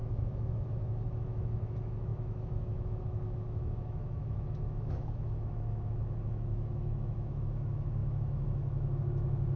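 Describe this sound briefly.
Steady low engine and road drone of a truck heard from inside the cab while cruising at highway speed.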